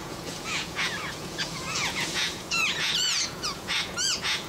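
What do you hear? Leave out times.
Birds calling.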